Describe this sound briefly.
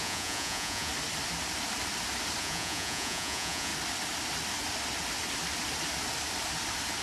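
Small waterfall tumbling over a rock ledge into a shallow pool: a steady, unbroken rush of falling and splashing water.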